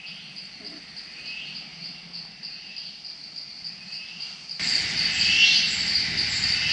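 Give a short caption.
Insects chirring steadily in a high, pulsing trill.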